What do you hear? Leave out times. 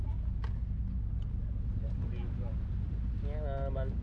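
Fishing trawler's engine running steadily with a low drone, while light clicks and knocks come from hands sorting a pile of freshly caught small squid and fish on the deck.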